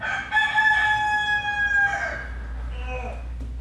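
A rooster crowing: one long held call, followed by a shorter, fainter falling call about three seconds in.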